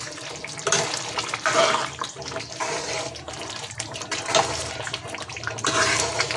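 A steel ladle stirring thin potato curry in a steel kadhai: wet sloshing of the gravy, with a few sharp clinks of metal ladle on the pan.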